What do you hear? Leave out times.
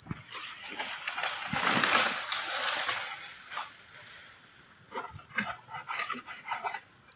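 A steady, shrill chorus of insects, one high continuous drone. Over it come scattered rustles and knocks.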